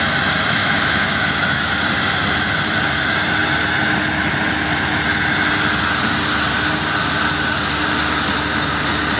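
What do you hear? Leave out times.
Massey Ferguson farm tractors' diesel engines running steadily.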